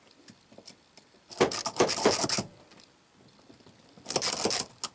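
Cordless screwdriver driving the small screws into a 3-jaw scroll chuck's back plate, in two short runs: the first about a second long, the second about half a second long, near the end.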